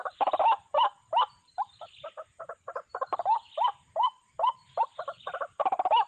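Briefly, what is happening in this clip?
White-breasted waterhen calling.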